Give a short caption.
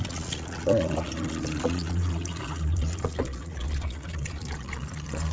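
Used diesel engine oil trickling off the underside of the car into a plastic drain pan, a steady trickle with scattered drips, as it runs out of the just-unscrewed oil filter housing.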